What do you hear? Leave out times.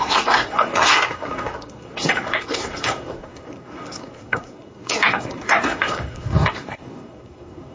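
Metal hand tools clinking and clattering against old mountain-bike parts at the crankset during disassembly, in irregular bursts.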